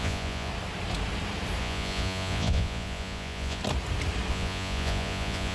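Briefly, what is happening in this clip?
Mercedes-Benz SLC glove box latch and lid clicking as the lid is released and swings open.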